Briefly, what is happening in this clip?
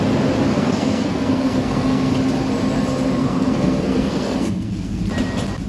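Steady hum of a stationary double-decker electric commuter train under a big station roof, with general platform noise.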